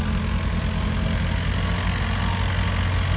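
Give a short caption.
Diesel engine of a tracked excavator running steadily.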